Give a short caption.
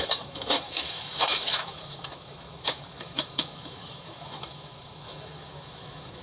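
Plastic clicks and clacks as the top cover of an HP LaserJet CP1025 colour laser printer is raised and its toner cartridge drawer is handled.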